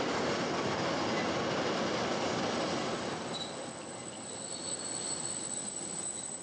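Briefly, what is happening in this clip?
Freight train of enclosed car-carrier wagons rolling past on the rails, a steady rumble of wheels on track.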